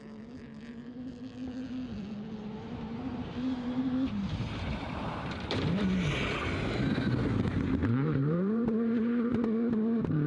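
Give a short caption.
Rally cars' engines revving hard, pitch rising and falling through gearshifts and lifts, with tyre noise, in several separate passes cut together.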